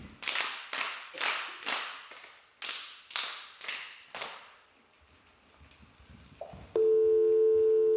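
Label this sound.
dial tone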